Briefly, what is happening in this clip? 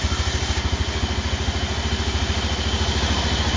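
Large sawmill band saw running steadily, its blade sawing lengthwise through a rain tree log, over a constant low motor hum.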